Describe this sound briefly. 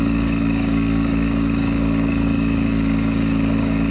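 Fichtel & Sachs Stamo ST-204 two-stroke stationary engine running a generator, at a steady, even speed throughout.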